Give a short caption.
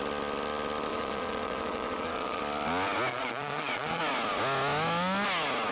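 Echo CS-2511T top-handle chainsaw's small two-stroke engine running at idle, with about six quick throttle blips that rev it up and let it fall back.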